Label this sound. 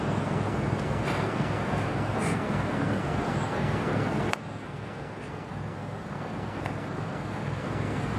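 ship engine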